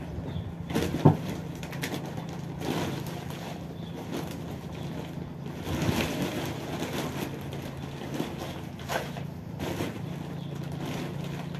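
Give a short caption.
Plastic flower pot and potting soil being handled as a plant is worked out of its pot: irregular rustling and scraping with scattered small knocks and taps.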